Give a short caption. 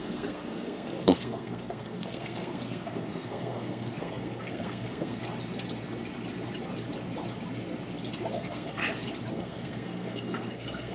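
Aquarium water running steadily, trickling and splashing from the tanks' filtration, over a steady low hum.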